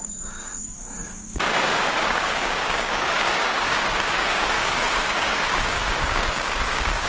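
An insect's steady high trill for about two seconds, then an abrupt switch to a steady rushing hiss of wind on the GoPro's microphone, with low buffeting gusts growing near the end.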